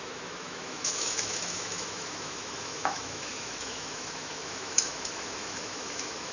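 Batter-coated bread slice deep-frying in hot oil in a kadhai. A burst of sizzling about half a second in as it goes into the oil, settling into a steady sizzle with a few sharp pops and ticks.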